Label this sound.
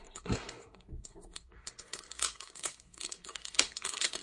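plastic wrap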